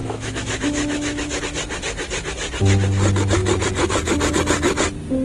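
Coconut flesh grated by hand on a punched-metal grater over a basin: a fast, even run of scraping strokes that stops about five seconds in.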